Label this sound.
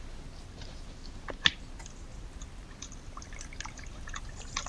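badger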